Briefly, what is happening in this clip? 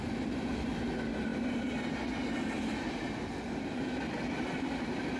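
Freight train of tank cars and covered hoppers rolling steadily past, with a continuous rumble and wheels clicking over the rail joints.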